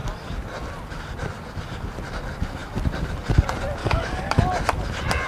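Footfalls of a rugby league referee running with play, picked up on the microphone he wears: irregular low thuds with rustling, and faint player calls from about four seconds in.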